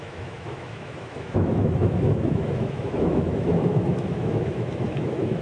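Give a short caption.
Thunder rumbling in a thunderstorm, with rain hissing underneath.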